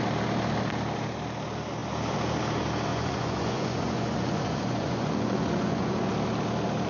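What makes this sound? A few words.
tractor thresher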